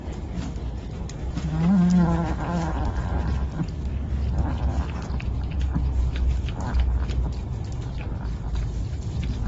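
A goat gives one short, wavering bleat about one and a half seconds in, with a couple of fainter calls later. Between them come light clicks and rustling as a doe goat nibbles at her own flank in the straw.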